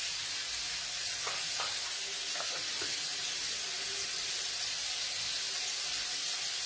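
Cherry tomatoes sizzling steadily in a frying pan, with a few light clicks in the first three seconds.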